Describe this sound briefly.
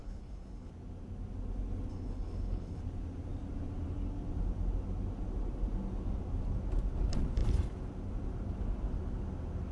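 Steady low rumble of a car driving on the road: engine and tyre noise.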